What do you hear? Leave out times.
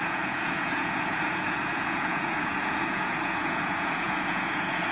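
Steady, loud engine noise on a flight line: a rushing whine with several held high tones, unchanging throughout.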